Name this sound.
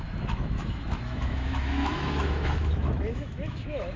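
horse hooves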